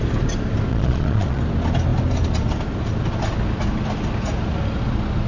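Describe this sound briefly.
Steady street traffic rumble with a run of short metallic clicks and clanks as a steel wheel clamp is fitted onto a car's front wheel.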